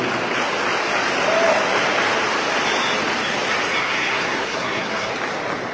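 Audience applauding in a large, echoing auditorium, steady and easing off slightly toward the end.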